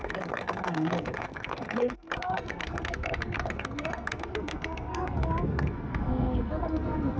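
A group of people clapping, with many voices talking and calling out over one another. The clapping thins out and stops about three-quarters of the way through, leaving chatter over a low rumble.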